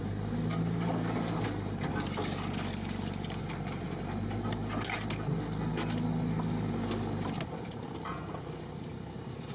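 Off-road SUV engine running at low speed, heard from inside the cabin, its note rising and falling a few times with the throttle. Occasional knocks and rattles come through as the vehicle rolls over the rutted dirt track.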